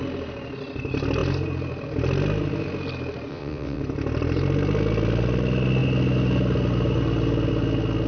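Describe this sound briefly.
Small motor of a toy vehicle running, its hum rising and falling in pitch with a thin high whine above it.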